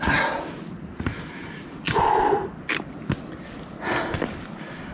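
A hiker breathing hard after a steep climb, with three heavy breaths about two seconds apart. Short sharp taps and steps fall between the breaths.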